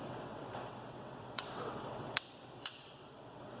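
Three short, sharp metallic clicks, spread over the middle and later part, as steel gearbox parts of the reverse gear assembly are handled and knocked together in the hands, over quiet shop room tone.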